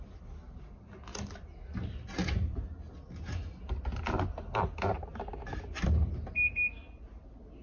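Panasonic NA-F140B6 top-loading washing machine weighing its load at the start of a cycle: a low motor hum with irregular knocks and clunks as the wash plate jerks the laundry, and a few short high beeps near the end.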